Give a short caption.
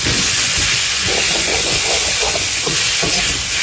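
Pork pieces and sliced onions sizzling in oil in a metal wok, with a perforated metal spatula stirring and scraping the pan in repeated irregular strokes.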